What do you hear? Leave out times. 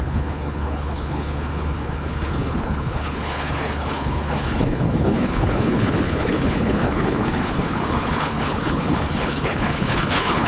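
Large crawler bulldozer's diesel engine working with the clatter of its tracks and blade.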